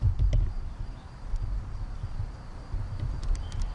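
Irregular low rumble and buffeting on the camera microphone, with a few faint clicks about half a second in and again near the end.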